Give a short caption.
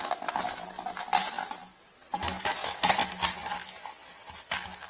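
Chopped candle pieces clinking and rattling as they are dropped and pressed by hand into a cut-down aluminium soda can, in irregular runs of clicks and taps.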